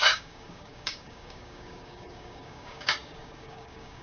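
Kodak Brownie Flash Six-20's shutter tripped, firing a No. 22 flashbulb: a short burst of noise about a quarter second in, a small sharp click about a second in, and another short burst near the end.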